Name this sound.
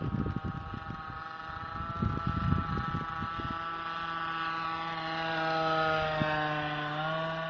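model airplane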